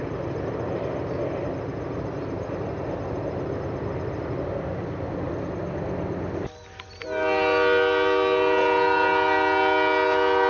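Freight train of autorack cars rolling past, a steady rumble. About six and a half seconds in it cuts off, and an approaching EMD diesel locomotive's air horn sounds one long, loud chord of several notes.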